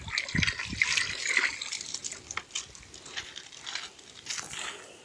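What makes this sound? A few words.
water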